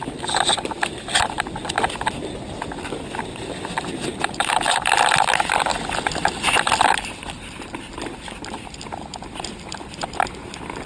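Footsteps on a hard tile floor, with clothing and a bag rustling against a carried camera. A louder stretch of rubbing and knocking lasts about two and a half seconds midway.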